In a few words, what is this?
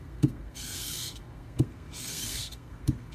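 knife on sandpaper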